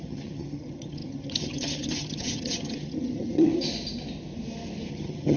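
Hands rubbing and ruffling dry hair during a head massage: a run of short scratchy rustles, with a sharp tap about three and a half seconds in and a duller thump near the end.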